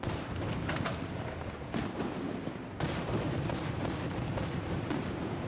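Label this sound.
fireworks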